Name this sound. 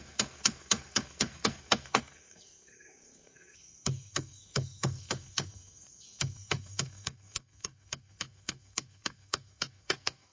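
knocking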